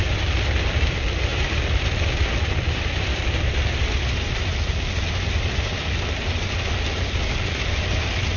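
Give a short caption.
Steady low rumble of a vehicle driving on a wet road in heavy rain, heard from inside the cab, with an even hiss of rain on the roof and windshield over it.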